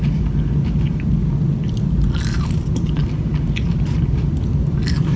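A person chewing French fries close to the microphone, with a scatter of short mouth clicks, over a steady low hum.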